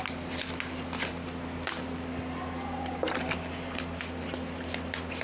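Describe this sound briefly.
Steady low electrical hum with scattered, irregular small clicks and taps.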